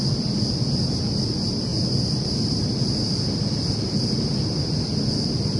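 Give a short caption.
Steady outdoor insect chorus, a continuous high-pitched drone, over a low background rumble.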